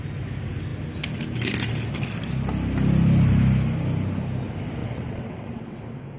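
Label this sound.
toy car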